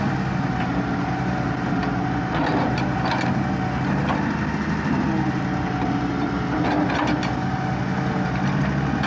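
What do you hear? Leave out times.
Hitachi EX200 long-reach excavator's diesel engine running steadily under hydraulic load, its drone rising and falling a little as the arm works, with about five sharp knocks spread through.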